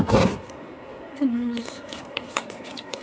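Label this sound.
plastic packaging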